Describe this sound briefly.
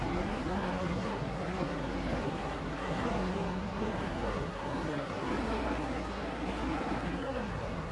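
An off-road vehicle's engine runs steadily under a loud rush of wind noise on the microphone.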